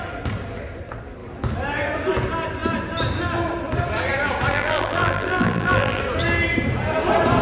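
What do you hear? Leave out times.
Basketball bouncing on a hardwood gym floor during play, under the voices of spectators and players in the gym.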